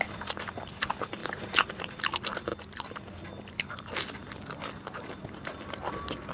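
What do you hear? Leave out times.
Close-miked chewing and crunching of crispy fried samosa, played at double speed, a dense irregular run of sharp crackles and clicks.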